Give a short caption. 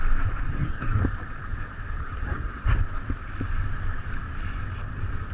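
A 49er skiff under sail: wind buffeting the microphone over a steady rush of water along the hull. Scattered clicks and knocks come from the boat.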